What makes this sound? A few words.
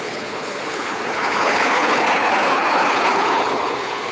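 traffic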